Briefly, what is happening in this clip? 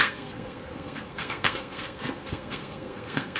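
A deck of oracle cards being shuffled by hand: many quick, irregular flicks and soft slaps of cards against each other.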